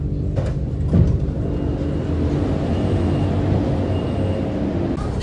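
Steady rumble and low hum of a metro train and its station, with a couple of sharp clicks about half a second in.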